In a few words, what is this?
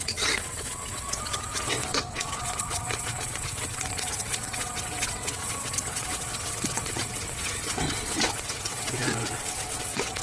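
stirring ladle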